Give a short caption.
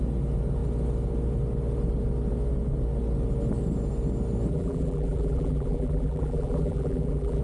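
Yamaha Aerox 155 scooter's single-cylinder four-stroke engine running at a steady cruise, with a low rumble of road and wind noise.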